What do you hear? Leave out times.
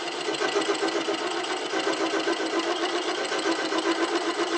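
SC2 mini lathe running, its cutting tool facing a 3-inch aluminium block with a fast, even pulsing over a steady hum. This is an interrupted cut across the uneven face, with chatter.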